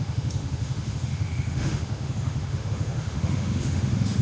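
A steady low rumble, with a few faint, short high sounds about half a second, two seconds and four seconds in.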